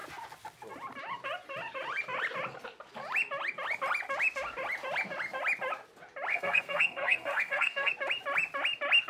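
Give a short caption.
Skinny guinea pigs rustling about in hay, with a few soft low calls.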